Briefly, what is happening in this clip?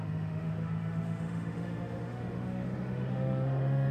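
A motor vehicle's engine running with a steady low hum.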